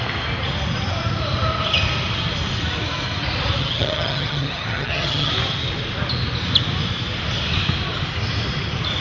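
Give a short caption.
Basketball game sounds in a large gym: the ball bouncing on the hardwood court, short sharp sneaker squeaks, and indistinct players' and spectators' voices over a steady echoing hall din.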